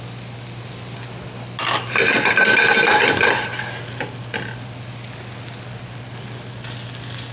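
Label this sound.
whisking eggs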